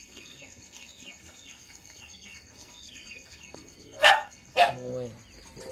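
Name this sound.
animal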